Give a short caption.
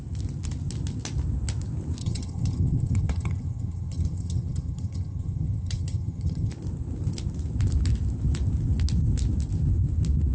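Brushwood bonfire crackling, with many sharp irregular pops and snaps over a low rumble.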